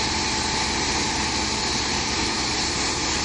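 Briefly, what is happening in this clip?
The sand pump's engine running steadily, a constant drone, mixed with the rush of water jets from hoses washing sand into the pump's suction.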